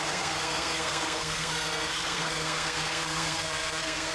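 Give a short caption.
Quadrotor's electric motors and propellers whirring steadily as it hovers and manoeuvres, a buzzing hum whose pitch shifts slightly now and then as the thrust changes.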